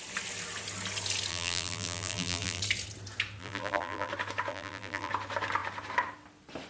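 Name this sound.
water tap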